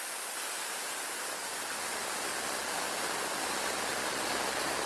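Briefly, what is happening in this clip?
Steady rushing noise recorded aboard a large radio-controlled VC10 model in flight: air streaming over the airframe mixed with the sound of its four Wren micro gas turbines.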